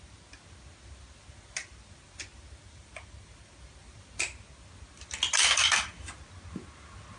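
Large plastic building blocks clicking and clacking as a small child handles and stacks them: a few single clicks, then a louder short clatter of several clacks about three-quarters of the way in.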